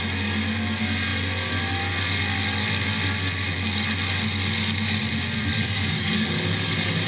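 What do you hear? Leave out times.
1967 Plymouth Barracuda's engine idling with a steady low note while the car waits in a drag-strip lane.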